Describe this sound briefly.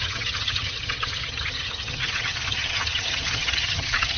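Pressure-cooked chicken pieces frying in hot oil in a lidded frying pan.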